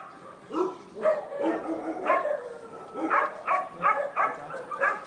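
A dog barking in a series of short barks, a dozen or so, coming faster from about two and a half seconds in.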